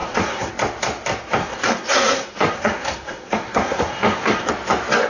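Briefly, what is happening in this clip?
Chef's knife chopping garlic on a plastic cutting board.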